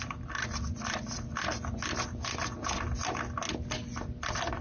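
Hand ratchet clicking in irregular runs as its flex-head swings back and forth to back off the rusty 13 mm nut that holds the starter's ground cable.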